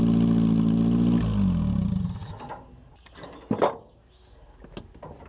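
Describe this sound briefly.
Ford Mondeo car engine held at high revs with a steady note.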